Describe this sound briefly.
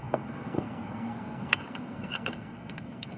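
Scattered light metallic clicks and taps of a magnetic pickup tool working in an engine's glow plug bore as the loosened glow plug is fished out, over a faint steady background hum.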